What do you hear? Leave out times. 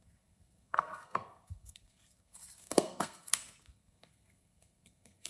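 Hollow plastic toy eggs handled and pulled apart in hand, giving short plastic clicks and rattles. Glitter and sequins are tipped out of them in about five separate bursts of sound, with quiet in between.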